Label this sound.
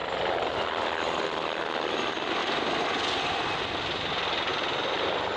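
helicopter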